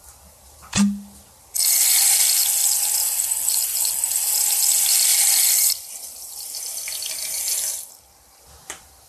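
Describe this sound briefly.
Liquid rushing and hissing in a tall glass cylinder of cleaning solution.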